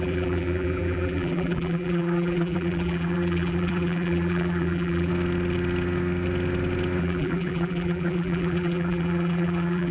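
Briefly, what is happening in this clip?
Bajaj Pulsar motorcycle's single-cylinder engine running at a steady cruising speed, heard from a camera on the front of the bike, with wind and road rush.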